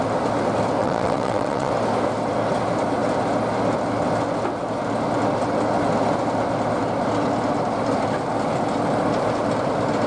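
Class 47 diesel-electric locomotive's Sulzer twelve-cylinder engine idling steadily while standing at the platform.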